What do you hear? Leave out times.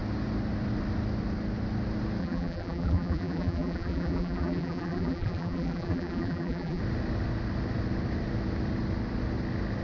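BMW R1250GS Adventure's 1254 cc boxer-twin engine running at a steady cruising speed, a constant hum mixed with wind and road rumble on the front-mounted action camera's microphone.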